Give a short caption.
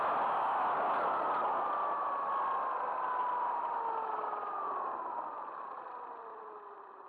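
Mikado Logo 600SX electric RC helicopter's motor and main rotor heard from an onboard camera, holding a steady whine at flying headspeed.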